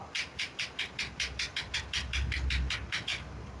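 Rapid series of light clicks, about six or seven a second, stopping a little after three seconds in.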